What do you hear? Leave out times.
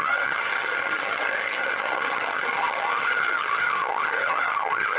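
Galaxy radio's speaker playing unintelligible voices of distant stations, with wavering, garbled pitch, over a steady hiss of static.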